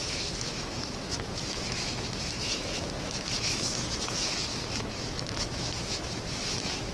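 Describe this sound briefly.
Circular knitting needles ticking lightly against each other, with soft scratchy rustling of wool yarn as stitches are bound off one by one.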